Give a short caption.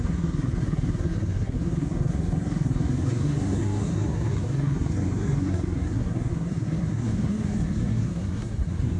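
Quad bike engine running under throttle on a muddy trail, the revs dipping and climbing again several times as the rider eases off and accelerates.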